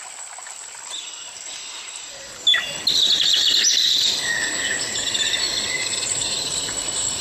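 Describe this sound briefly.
Forest ambience: birds singing and calling in scattered bursts.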